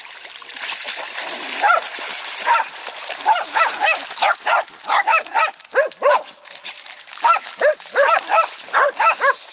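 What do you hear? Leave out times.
Spitz-type dog barking over and over in quick runs of short barks.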